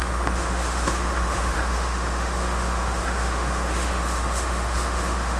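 Dry-erase marker writing on a small whiteboard: faint scratchy strokes and small ticks as the letters and root sign are drawn, over a steady low electrical hum.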